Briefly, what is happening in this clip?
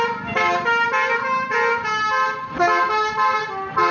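Basuri-type telolet bus horn playing a tune.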